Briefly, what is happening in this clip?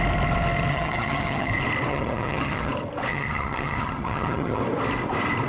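Traxxas Rustler 4x4 VXL RC car's brushless electric motor and drivetrain whining steadily under throttle, over a hiss of water spray from its hard 3D-printed plastic tires on wet pavement, heard from a camera mounted on the car.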